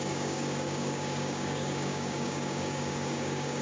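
Steady low hum over an even faint hiss, with no other event: room tone.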